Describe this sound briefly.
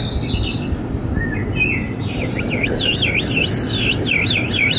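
Birdsong played through a television.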